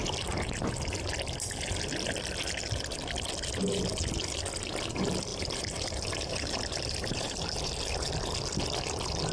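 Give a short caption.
Cauliflower-and-chicken curry sizzling steadily as it fries in an aluminium pot, a continuous hiss with faint crackles.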